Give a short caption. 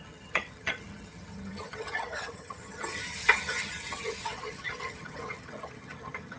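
Masala frying in a pan of hot oil as it is stirred with a spatula: repeated scrapes and knocks against the pan over a light sizzle.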